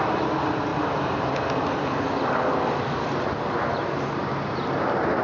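McDonnell Douglas MD-81's two rear-mounted Pratt & Whitney JT8D turbofans at climb thrust during a go-around, overhead: a steady, loud jet rumble and hiss that wavers slowly.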